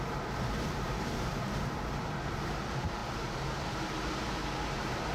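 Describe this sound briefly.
Strong wind rushing over the microphone.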